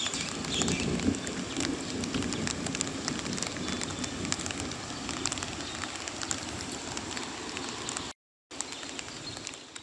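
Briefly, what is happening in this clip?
Light rain falling, drops pattering and ticking on surfaces, with faint bird chirps.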